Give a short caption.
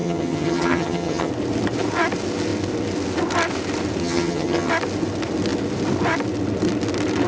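Inside a Suzuki Swift driving in heavy rain: steady engine and tyre noise on a wet road with rain hiss on the car.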